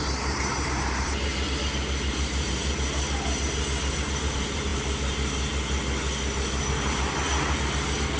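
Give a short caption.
Heavy diesel machinery running steadily at a construction site: the engines of a TP570 trailer concrete pump and the concrete mixer truck feeding it, a deep, even rumble.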